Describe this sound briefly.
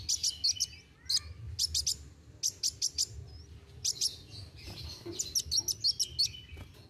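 Male Van Hasselt's sunbird (kolibri wulung) singing in full voice.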